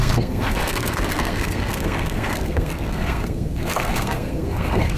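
Small waves lapping against a bass boat's hull, with wind on the microphone and a few faint ticks.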